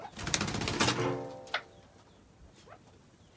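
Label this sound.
chukar partridge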